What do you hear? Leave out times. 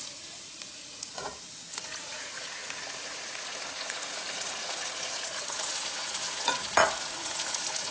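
Onions and garlic, and later pork liver, sizzling in hot oil in a nonstick pan while a spatula stirs, with frequent light clicks of the spatula against the pan.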